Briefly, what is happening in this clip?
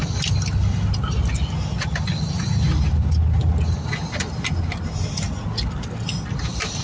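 Scattered small clicks and taps of cardboard nugget boxes being handled while people eat, over a low steady rumble inside a car.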